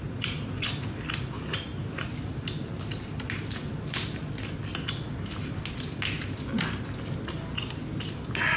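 Cooked tiger prawn shells being peeled and pulled apart by hand, with chewing: irregular sharp crackles and clicks over a steady low hum, busiest about eight seconds in.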